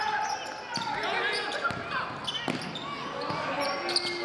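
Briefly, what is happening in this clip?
Live gym sound of a basketball game: a basketball bouncing on the hardwood court under a steady babble of crowd voices and shouts.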